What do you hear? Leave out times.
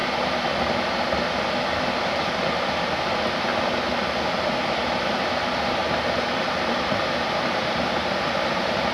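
A fan running with a steady whoosh and a faint hum.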